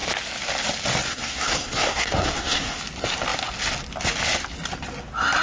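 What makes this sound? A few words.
bubble wrap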